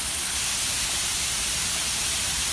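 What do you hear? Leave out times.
Steady rushing of water spilling over rocks in a small stream, an even hiss with a low rumble beneath.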